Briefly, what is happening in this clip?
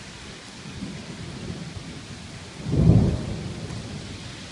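Steady rain hiss with thunder rumbling.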